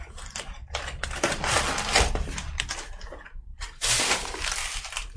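Trading cards and plastic card holders being handled and sorted on a table: irregular clicks, taps and rustling, busiest about one and a half seconds in and again past the middle.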